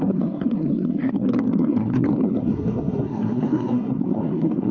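Muffled underwater noise around a submerged camera: a steady low rushing of moving water, with a few sharp clicks between about one and two and a half seconds in.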